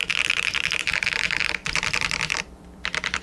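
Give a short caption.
Fast typing on a TKD Cycle 8 tenkeyless mechanical keyboard fitted with Epomaker Jade Blossom switches and PBT keycaps, giving a dense stream of keystroke clacks.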